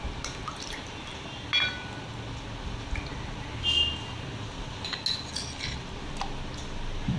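Rose milk poured from a steel ladle into a tall tumbler, a soft pouring and dripping sound. The ladle clinks sharply a few times, loudest about one and a half seconds in, with a short ring.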